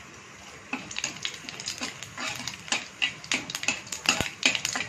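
Steel slotted spatula stirring panch phoran seeds and a dried red chilli in hot oil in a wok, making irregular clicks and scrapes against the pan over a faint sizzle.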